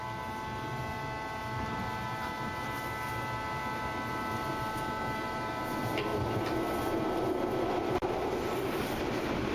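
BART train car running through a tunnel, heard from inside: a steady rumble and rush that grows gradually louder, with a set of steady high tones that fade out about six and a half seconds in.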